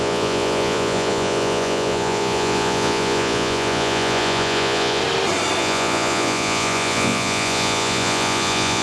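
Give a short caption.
CNC woodworking router running steadily: a high spindle whine over a machine hum and rush of air.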